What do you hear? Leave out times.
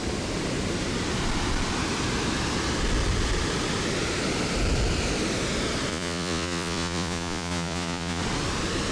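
Large multi-tiered waterfall, a loud steady rush of falling water.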